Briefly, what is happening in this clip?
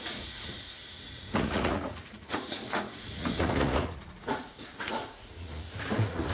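Pneumatic passenger doors of a Mercedes-Benz O 305 G articulated bus being worked from the dashboard buttons.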